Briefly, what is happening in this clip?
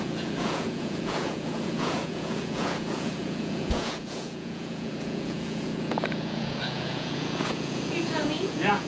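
A stiff-bristled scrub brush on a pole rubbing back and forth over carpet in repeated strokes, agitating pre-spray into the pile, with a few sharp knocks. Under it, a carpet-cleaning machine hums steadily.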